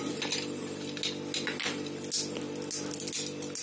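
Scattered light clicks and clinks of hands handling walnut shells on a china plate and of a steel pipe wrench being picked up and fitted onto a walnut half, over a faint steady hum.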